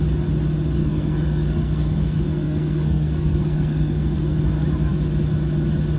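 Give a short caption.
Steady cabin drone inside a Boeing 737-700 taxiing with its CFM56-7B engines at idle, a constant low hum over a broad rushing noise.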